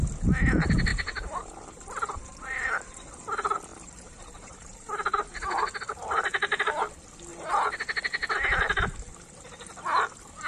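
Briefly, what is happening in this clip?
Green water frogs croaking in chorus: many short rattling croaks, one after another and overlapping, with few gaps. A few low thuds sound under the calls.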